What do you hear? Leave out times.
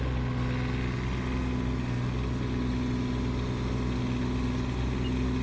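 Mini excavator's diesel engine running steadily under working load while trenching.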